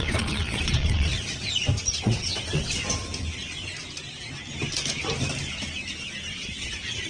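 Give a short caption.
A flock of young bobwhite quail flapping and fluttering their wings as a hand grabs them from the brooder, with many short high peeps.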